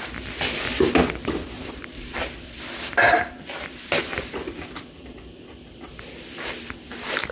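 A few short knocks and clicks in a quiet room, the loudest about three seconds in.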